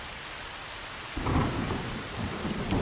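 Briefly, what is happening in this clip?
Rolling thunder.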